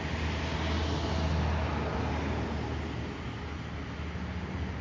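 Steady low engine hum under a rushing noise that swells to a peak about one and a half seconds in, then eases off.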